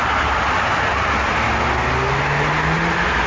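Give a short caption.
Steady road and engine noise of a car driving on an expressway, heard from inside the car.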